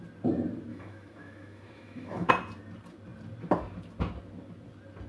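A glass mixing bowl knocking against a stone counter about four times as hands turn and press oiled bread dough inside it, the loudest knock about two and a half seconds in.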